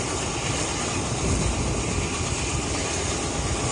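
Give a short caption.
Mil Mi-8 helicopter's twin turboshaft engines and rotors running on the ground before take-off, a steady loud roar with rotor chop.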